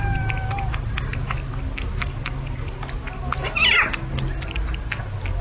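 Cats eating wet cat food chunks in gravy, with many small wet chewing and lapping clicks. A cat's call trails off in the first second, and a cat gives a short, loud cry about four seconds in.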